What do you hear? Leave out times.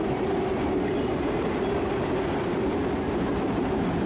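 Autorack freight cars of a CSX train rolling past, a steady, loud rumble of steel wheels on rail that holds without a break.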